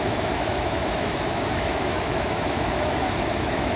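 Mountain stream rushing over rocks: a steady, even rush of white water.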